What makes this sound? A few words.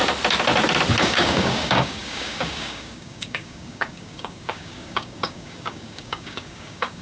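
ticking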